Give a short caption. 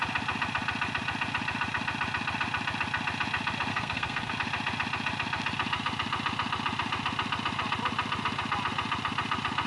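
Single-cylinder diesel engine of a hand-crank-started two-wheel walking tractor running steadily, with an even, rapid knock from its firing strokes.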